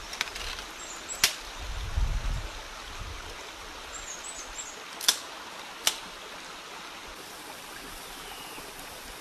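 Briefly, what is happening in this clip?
Steady rush of a flowing stream.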